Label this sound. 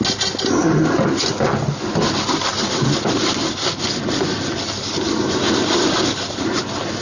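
chuck cleaning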